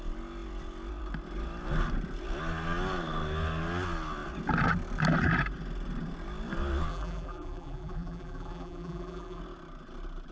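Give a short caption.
Dirt bike engine revving up and down under load.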